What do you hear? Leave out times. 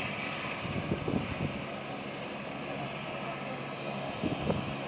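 Indian Air Force helicopter's engines running steadily while it stands on the helipad: an even turbine hum with a hiss above it.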